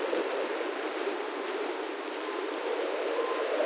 210523 1598 FR Blizzard
Blizzard !
This audio comes from a recording I made during a very windy day at Cap de la Chèvre (Brittany, France), to which I applied a hard low-cut filter to make it sound similarly as blizzard would.
Hope you like it !
howling, gust, strong, Alaska, blowing, soundscape, France, atmosphere, north-pole, Antarctic, south-pole, high-mountain, typhoon, rain, sand, storm, ambience, arctic, hurricane, Siberia, blizzard, field-recording, wind, howl, windy, snow, cyclone, ice, Brittany, Iceland